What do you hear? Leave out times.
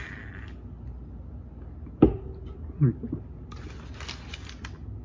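Sipping from an aluminium drink can.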